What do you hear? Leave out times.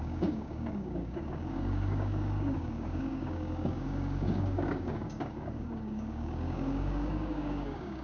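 Backhoe loader's diesel engine running under load, its revs rising and falling again and again as the hydraulics work the bucket, with a few sharp knocks from the bucket and rubble.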